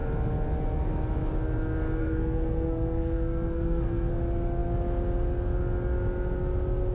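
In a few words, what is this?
car engine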